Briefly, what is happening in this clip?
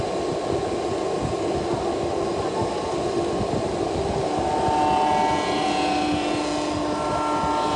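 Cylinder head resurfacing machine running, its rotating cutter skimming the deck face of a cylinder head as the table feeds it through.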